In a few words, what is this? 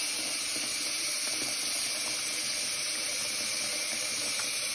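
faucet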